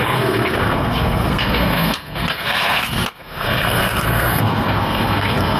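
Skateboard wheels rolling over concrete in a steady rumble, with several sharp clacks of the board in the middle and another near the end.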